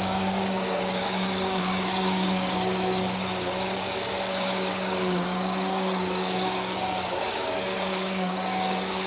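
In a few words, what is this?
vacuum cleaner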